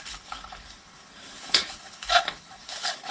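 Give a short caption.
Irregular metallic clicks and clinks of hand tools and parts being fitted on a David Brown 996 tractor's throttle linkage.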